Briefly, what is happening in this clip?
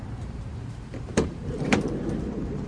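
VW T5 van's sliding side door being worked on its newly fitted lower roller, sliding open with a series of sharp clicks and clunks from the latch, handle and runner, over a steady low rumble.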